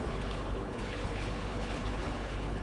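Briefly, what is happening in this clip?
Restaurant room sound while two people eat: a steady low hum under faint background voices.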